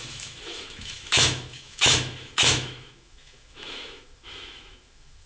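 Three sharp single shots from an upgraded Ares Amoeba 009 airsoft electric gun (steel piston, high-torque motor, 11.1 V lipo), each with a short low thump, about two-thirds of a second apart, starting about one and a half seconds in.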